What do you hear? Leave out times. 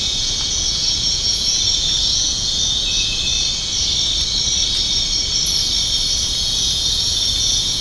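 Night-time Amazon rainforest insect chorus: a dense, steady, pulsing trill of many insects such as crickets and katydids.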